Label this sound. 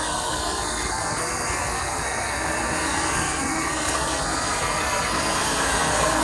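van engine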